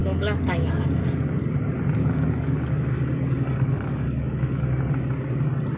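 Inside a moving car: a steady low hum of the engine and tyres on the road.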